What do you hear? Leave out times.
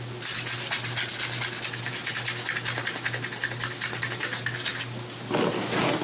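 Paper wadding being tamped down into an empty plastic 12-gauge shotgun hull with a small tool.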